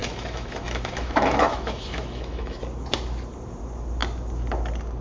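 Handling noise: a paper instruction sheet rustling as it is picked up and moved, with a few sharp clicks and taps from handling a small plastic saliva-collection tube and its cap.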